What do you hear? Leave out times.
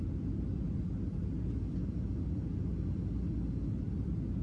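Steady low rumble of a Boeing 737-700's CFM56-7B jet engines and rushing air, heard inside the passenger cabin during the descent to land.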